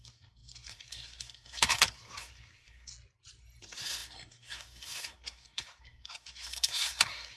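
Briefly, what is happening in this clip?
Scattered clicks, knocks and short scrapes of a laptop's metal hinges and plastic chassis being handled as the hinges are pushed back.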